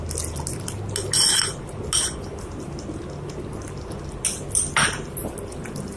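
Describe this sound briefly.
Cream poured into thick curry in a kadhai, with a few short, soft wet splats.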